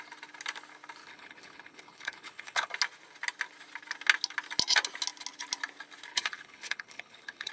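Irregular small metallic clicks, taps and rattles of hands and a screwdriver working inside a MIG welder's open wire-feed compartment, unscrewing and pulling out the old torch lead.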